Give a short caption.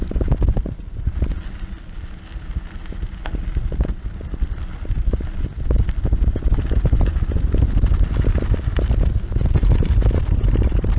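Mountain bike rolling down a rough trail, picked up through a camera mounted on the handlebar: a low rumble with frequent knocks and rattles from the bumps.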